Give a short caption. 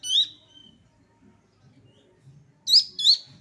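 Young Horsfield's babbler (pelanduk semak, cingcoho) calling.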